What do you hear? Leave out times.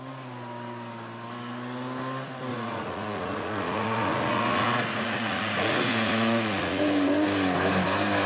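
Fiat 126-based slalom race car's engine revving hard, its pitch rising and falling again and again as the car accelerates and lifts through the cone chicanes.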